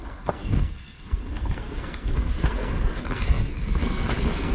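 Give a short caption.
Mountain bike riding down a dirt forest trail: tyres rolling over dirt and leaves, wind rumbling on the microphone, and the bike rattling with small knocks over bumps.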